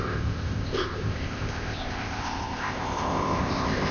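Low street-traffic rumble, with a car horn tooting briefly at the start and again about a second in. Later a faint distant siren slowly rises and falls in pitch.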